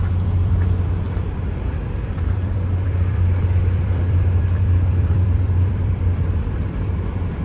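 Steady low rumble of distant motor noise, with a few faint light ticks now and then.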